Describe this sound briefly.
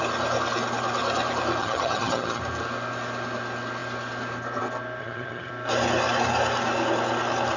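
Bench drill press running, its Forstner bit boring holes through a walnut board: a steady motor hum with three bouts of louder cutting noise, the last the loudest.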